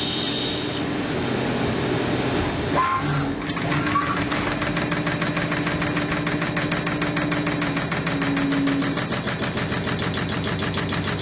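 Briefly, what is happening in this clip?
CNC lathe machining an aluminium sprocket blank: the spindle runs with a steady hum while the tools cut.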